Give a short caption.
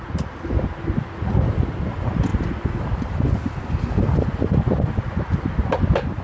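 Handling noise from a wooden Mini Plus beehive being worked, with wind buffeting the microphone: irregular rumbling and knocks, with a few sharp clicks of wood on wood.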